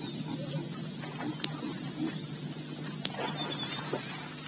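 Insects chirping steadily in the bush over a low hum, with a few sharp clicks. There is faint splashing about three and a half seconds in as a dog wades through shallow water.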